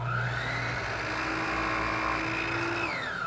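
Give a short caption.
Compound miter saw starting with a rising whine and running at speed while cutting a piece of scrap wood.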